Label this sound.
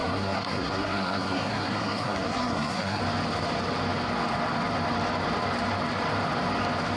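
machine hum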